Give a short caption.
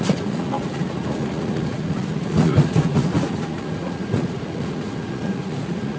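Cockpit noise of an Airbus A320 in its landing rollout: a steady rumble and roar of engines and rolling wheels that slowly fades as the airliner slows down.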